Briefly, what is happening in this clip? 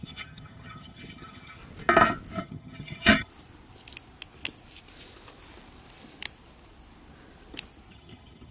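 Sharp crackles of an open wood fire under a cast-iron cooking pot.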